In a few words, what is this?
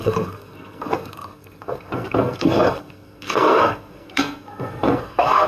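ladle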